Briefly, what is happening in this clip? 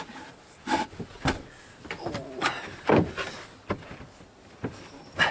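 Wooden table panel and plywood boards knocking and sliding as they are laid flat, with cushions shifted and a person scrambling on the wooden platform: a string of irregular thumps, knocks and scuffs.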